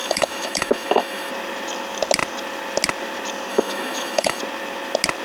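Computer mouse clicking: about nine short, sharp single clicks, irregularly spaced and some in quick pairs, over a faint steady hum.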